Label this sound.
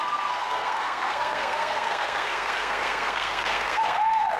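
audience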